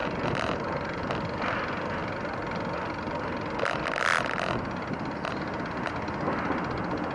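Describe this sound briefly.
Bicycle riding noise: a steady rumble with several sharp rattling clacks.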